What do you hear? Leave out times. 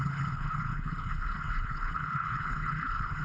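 Motorcycle engine running at road speed with steady wind rush.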